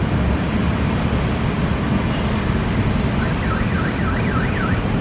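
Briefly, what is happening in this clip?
Steady, even rumble and rush of a military turboprop transport aircraft's engines during its landing roll-out, heard from a distance.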